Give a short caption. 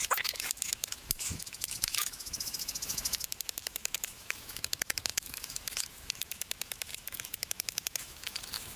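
A broad cleaver-like blade chopping and shaving a stick of wood into a spoon blank on a chopping stump. First comes a quick run of light cutting clicks.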